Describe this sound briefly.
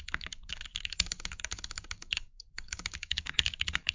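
Fast, continuous typing on a Geonworks F1-8X tenkeyless custom keyboard with lubed Gateron Clear linear switches on a gasket-mounted aluminium leaf-spring plate: a dense run of keystroke clacks, with a couple of brief pauses.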